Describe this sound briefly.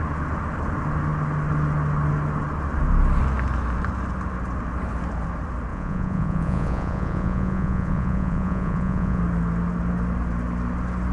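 Car driving along a road: steady engine hum and tyre and road noise, with the engine note shifting in pitch a few times.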